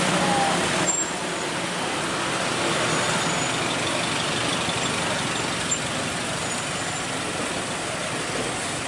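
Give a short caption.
Heavy road traffic: truck and motorcycle engines running and passing.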